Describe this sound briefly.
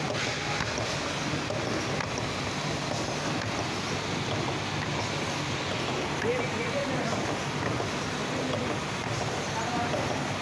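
Automatic eyedrop bottle packing line running: a continuous, even mechanical noise from the conveyor, vibratory bowl feeder and rotary plug-pressing station, with indistinct voices in the background.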